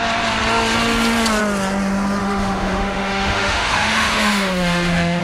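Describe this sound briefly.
1400cc-class rallycross car engines revving hard, the pitch climbing and dropping again and again with gear changes.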